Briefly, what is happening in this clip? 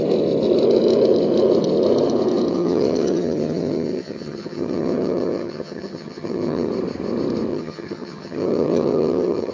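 Vaterra Ascender RC rock crawler's electric motor and geared drivetrain whining as it crawls over rocks, the whine surging and easing with the throttle.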